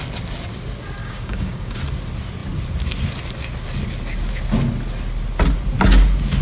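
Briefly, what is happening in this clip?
Hands shaping soft yeast dough into balls and setting them down on a wooden board.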